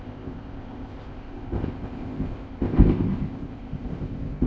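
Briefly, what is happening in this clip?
Running noise inside the motor car of a JR E217 series electric train: the hum of its Mitsubishi IGBT inverter and MT68 traction motors under the rumble of steel wheels on rail.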